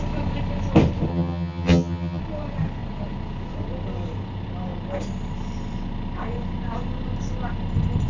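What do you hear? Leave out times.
Interior sound of a Mercedes-Benz Citaro C2 K city bus on the move, its OM936 six-cylinder diesel and automatic gearbox running.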